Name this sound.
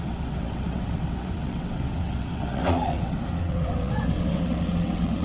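excavator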